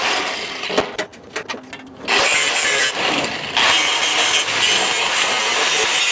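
Electric cutoff wheel cutting the sheet steel of a 1935 Ford truck firewall, loud and steady. It breaks off about half a second in, with a few sharp clicks and knocks, then cuts again from about two seconds in.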